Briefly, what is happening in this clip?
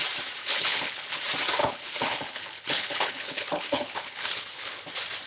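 Aluminium foil crinkling and rustling as a sheet is folded and crimped by hand, with irregular sharp crackles throughout.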